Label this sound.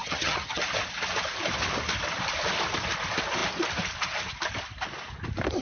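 water splashing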